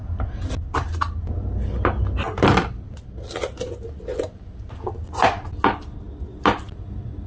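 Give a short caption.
Chef's knife cutting bell pepper and red onion on a plastic cutting board: irregular sharp knocks of the blade striking the board.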